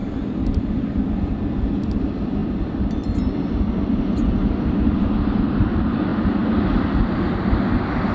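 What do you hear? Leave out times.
Jet airliner engines running.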